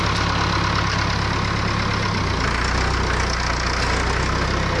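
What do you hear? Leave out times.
Massey Ferguson 50 digger's diesel engine running, its pitch stepping up and down a few times as the engine speed changes.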